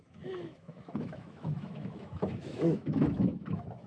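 Wind on the microphone and water moving against a small boat's hull, with scattered knocks and rustles from handling a freshly caught squid over a bucket.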